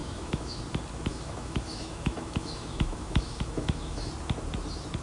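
Stylus tapping and sliding on a tablet's glass screen during handwriting: faint, irregular sharp ticks, several a second, with soft hissy strokes between them.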